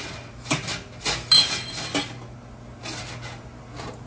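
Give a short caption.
Kitchenware clattering.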